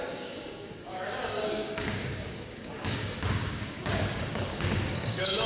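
Pickup basketball in an echoing gym: players shouting to each other and a basketball bounced on the hardwood floor, with short high sneaker squeaks near the end.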